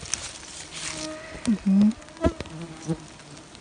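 Flying insects buzzing close by in short passes, loudest about two seconds in, with a couple of faint clicks.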